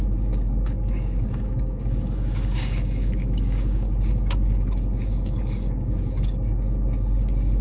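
Steady low hum of a car running while parked, heard from inside the cabin, with faint crunching as a fried seitan chicken finger is chewed.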